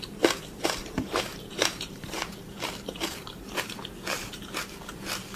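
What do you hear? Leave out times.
Crisp crunching and chewing of raw Thai eggplant, close to the microphone.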